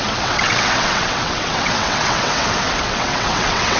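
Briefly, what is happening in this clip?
Steady hissing ambience of a busy street-food stall, with indistinct background voices and occasional small clinks.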